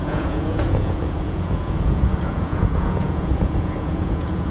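Several Jaguar F-Type sports cars idling together in a queue: a steady low engine rumble, with no revving.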